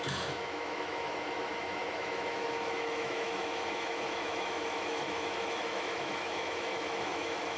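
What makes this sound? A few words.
lathe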